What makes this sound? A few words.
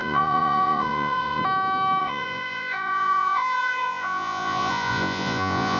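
siren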